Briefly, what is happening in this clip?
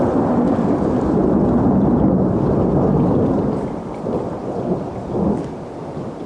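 A long peal of thunder.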